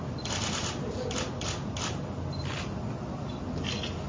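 Camera shutters clicking several times during a posed handshake photo, with a few very short high beeps between the clicks.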